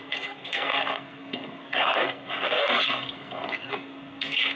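Steel spoon tapping and scraping ground coconut masala paste out of a mixer jar into a clay pot of chicken curry, then stirring the thick curry. There are sharp clinks of spoon on the vessels, and three louder wet scraping stirring strokes in the middle.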